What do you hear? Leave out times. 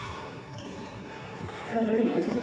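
Players and spectators calling out and chattering in a large hall during a futsal game, with thuds of the ball being kicked and bouncing on the court floor.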